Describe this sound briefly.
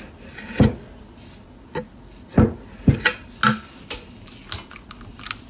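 Metal cookie scoop clicking and scraping as dough balls are scooped and released onto an insulated metal baking sheet: a dozen or so irregular sharp clicks and knocks.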